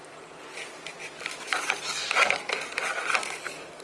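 Handling noise from a phone camera being moved and set in place: a run of clicks, knocks and rubbing against clothing close to the microphone, thickest in the middle.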